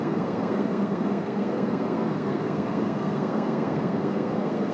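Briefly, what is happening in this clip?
New York City subway train running through an underground station, with a loud steady rumble of wheels on rail.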